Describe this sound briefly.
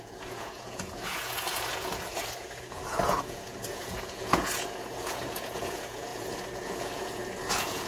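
Stir-fry sauce thickening in a nonstick wok, a steady sizzle and bubble, while a silicone spoon stirs through it and knocks against the pan a few times.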